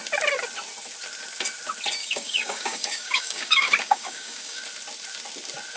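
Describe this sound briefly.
King George whiting and herring fillets sizzling in butter on a flat-top barbecue hotplate.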